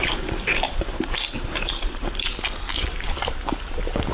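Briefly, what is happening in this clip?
Close-miked eating sounds: wet chewing, smacking and mouth clicks as cooked meat is chewed, with a few longer noisy bursts now and then.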